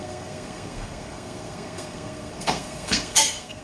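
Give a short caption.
Cast-iron pot clunking and knocking against a metal oven door as it is rubbed with oil for seasoning and handled.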